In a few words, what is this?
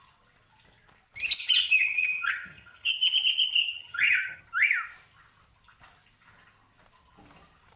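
songbird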